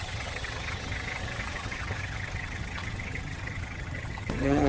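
Pickup truck engine running at a steady low idle. Near the end a louder voice cuts in with one long held note.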